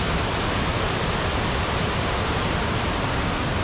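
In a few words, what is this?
waterfall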